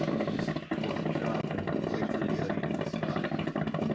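Drip coffee maker brewing, its water heater gurgling and sputtering in a steady, dense crackle with a low hum underneath.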